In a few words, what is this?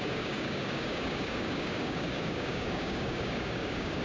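surf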